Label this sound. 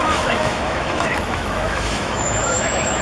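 players' voices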